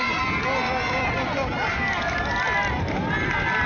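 A crowd of spectators, many voices talking and calling out at once.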